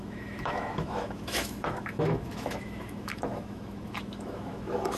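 A slotted spoon stirring thick, cheesy potato soup in a stockpot, knocking and scraping against the pot at irregular intervals, with the loudest knock about two seconds in.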